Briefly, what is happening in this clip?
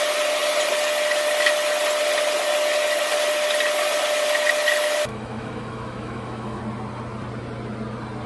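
Shower running: water spraying from the showerhead onto the tub and tiles, a steady hiss with a steady tone through it and a few small knocks.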